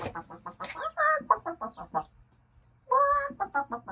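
Hen-like clucking: a quick run of short clucks, about eight a second, broken by a drawn-out squawk about a second in and a louder one near three seconds in.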